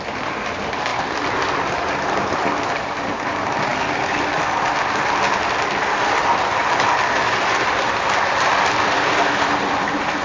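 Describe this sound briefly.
Model railway locomotive and coaches running along the track.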